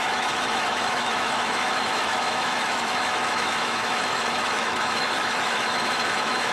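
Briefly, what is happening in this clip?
Atlas/Craftsman 12-inch lathe running loud and steady, its spindle-mounted cutter milling a tooth into a steel gear blank fed past it by the power crossfeed.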